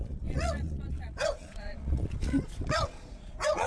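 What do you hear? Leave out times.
Dogs barking in short barks on and off, mixed with indistinct voices.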